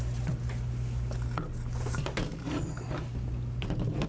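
Handling noise from a Browning Automatic Rifle being turned over and set down on a table: a few scattered knocks and clicks of metal and wood, over a steady low hum.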